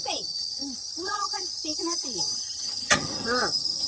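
Steady high-pitched insect chirring, with people talking over it and a sharp click about three seconds in.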